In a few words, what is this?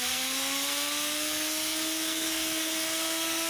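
compressed air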